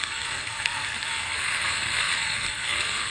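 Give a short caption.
Windsurf board and rig sailing over choppy water: a steady rush of wind and water.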